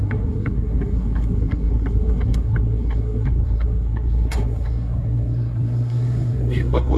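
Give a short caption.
Truck engine droning steadily as heard inside the cab while driving.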